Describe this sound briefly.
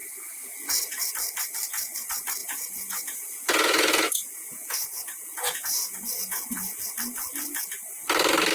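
Welding gun laying short welds on a replacement steel rear side panel, the arc crackling.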